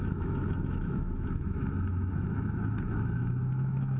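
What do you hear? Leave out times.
Kawasaki KVF 650 ATV's V-twin engine running as it rides along a trail, its pitch rising and falling with the throttle.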